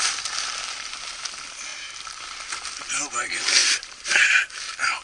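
Crinkling and rustling of foil-wrapped flexible duct insulation as it is handled, in irregular bursts that are loudest between about two and a half and four and a half seconds in.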